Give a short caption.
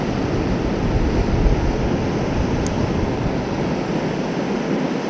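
Steady rush of water pouring over a low-head dam spillway.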